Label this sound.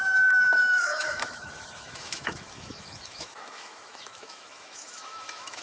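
rooster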